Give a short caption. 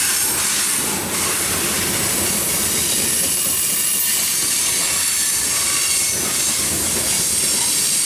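Freight train tank cars rolling past close by: a steady rush of steel wheels on rail, with thin high-pitched wheel squeal coming and going over it.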